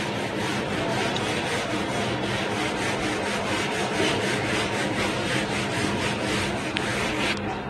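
Whiteboard duster wiping the board in quick, regular back-and-forth strokes, several a second, stopping about seven and a half seconds in.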